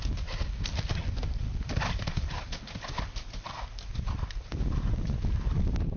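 Hoofbeats of a ridden horse cantering across an arena surface of black chippings, an uneven run of sharp strikes over a steady low rumble.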